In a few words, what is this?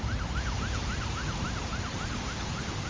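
sound effect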